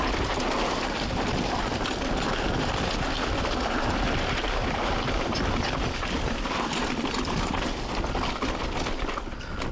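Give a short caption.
Mountain bike riding down a loose dirt and rock trail: a steady rush of tyre noise on the dirt with the rattle of the bike, heard close up from the handlebars.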